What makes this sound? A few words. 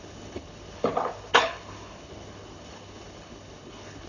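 lighter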